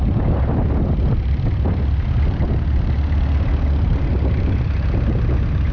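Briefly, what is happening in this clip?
Longtail boat engine running steadily, a loud low drone.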